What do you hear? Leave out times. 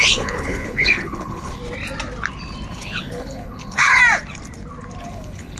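House crows cawing as they squabble over food.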